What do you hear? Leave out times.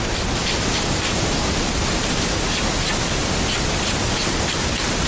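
A hand rubbing and handling a metal silencer tube clamped in a stationary lathe chuck.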